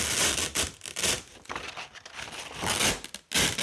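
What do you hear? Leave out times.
Large black Velcro hook-and-loop panels being pulled apart again and again.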